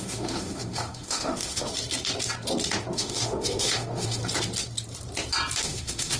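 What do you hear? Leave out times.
A blade scraping the scales off a whole hilsa fish in quick, irregular strokes.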